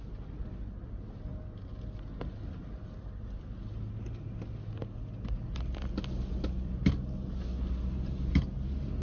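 Stock 2003 Toyota Land Cruiser driving along a bumpy dirt trail, heard from inside the cabin: a low engine and drivetrain rumble that grows louder about halfway through. Scattered sharp knocks cut through it, the loudest two a second and a half apart near the end.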